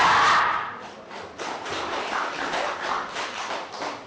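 A jumping kick smacks a handheld taekwondo kick paddle with a shout, as one sudden loud burst at the start. From about one and a half seconds in comes a couple of seconds of irregular knocks and shuffling.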